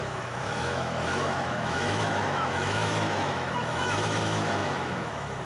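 A motor vehicle passing close by, its engine and tyre noise swelling over a couple of seconds, holding, then fading away.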